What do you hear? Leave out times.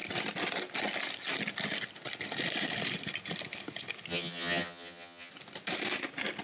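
Snack bags crinkling and rustling as potato chips and tortilla chips are piled onto a plate.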